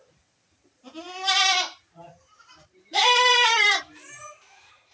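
A goat bleating twice, each bleat about a second long and arching up and then down in pitch. A third bleat starts at the very end.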